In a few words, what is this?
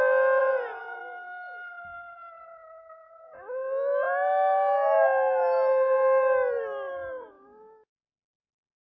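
wolves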